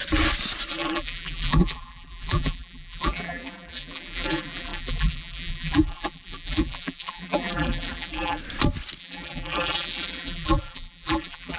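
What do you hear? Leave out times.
Steel hatchet chopping into wood: about nine sharp chops, irregularly spaced, with short pauses between them.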